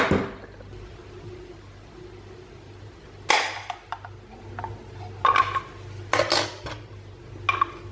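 Sharp clicks and knocks of a plastic-and-stainless-steel box grater being handled and taken apart. The clicks come singly at first, then in quick clusters over the last few seconds.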